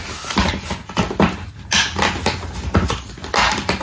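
Wax crayon scratching across paper in short, irregular strokes, with a louder one about three and a half seconds in.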